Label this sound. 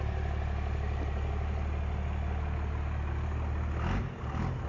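diesel engine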